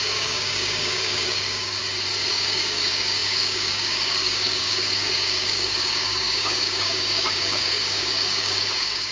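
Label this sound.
bench spindle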